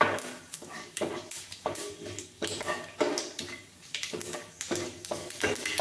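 Plastic slotted spatula scraping and stirring around a non-stick frying pan in quick, irregular strokes, two or three a second, over a light sizzle of whole spices (bay leaves, dried red chillies, panch phoron) frying in mustard oil.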